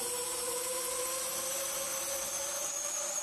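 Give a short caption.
Electric tip-drive motors at the rotor-blade tips of a homebuilt tip-jet RC helicopter, spinning the rotor with a steady whine. The whine rises slowly and evenly in pitch as the rotor keeps spinning up.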